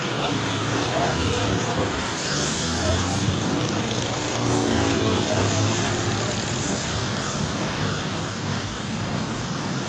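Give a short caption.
City road traffic noise with indistinct voices nearby.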